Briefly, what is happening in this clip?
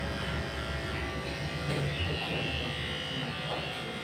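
Electric dog grooming clippers running with a faint steady buzz as they trim a Shih Tzu's face.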